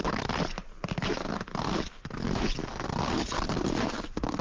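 Footsteps crunching on packed snow: a continuous run of scratchy crunches broken by a few short pauses.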